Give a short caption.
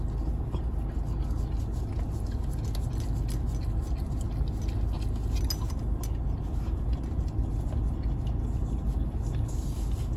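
Corgi puppy licking whipped cream from a paper cup: faint wet licks and small scrapes of the cup, over the steady low rumble of a car interior.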